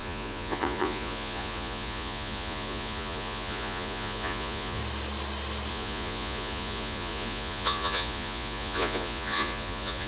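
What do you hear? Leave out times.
Onions, vegetables and freshly added spice powders frying in an aluminium pot, stirred with a metal spoon.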